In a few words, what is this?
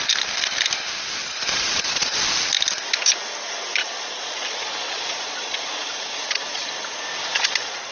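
sanding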